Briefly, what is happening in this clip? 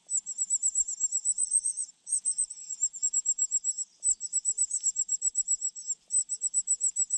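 Cuckoo chick begging: a very high, fast chittering call kept up in long trains with brief breaks.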